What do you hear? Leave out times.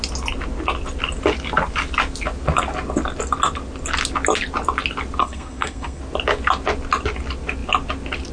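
Close-miked wet chewing of raw squid strands and sea cucumber intestines, with many small sticky mouth clicks.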